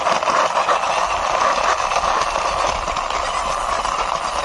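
Plastic wheels of a toy sports motorbike rolling and scraping along rough concrete as it is pushed by hand, a steady gritty rattle made of many fine ticks.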